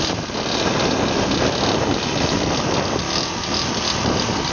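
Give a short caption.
Small single-cylinder lawn mower engine running steadily, pulling the mower along with a rider standing on it.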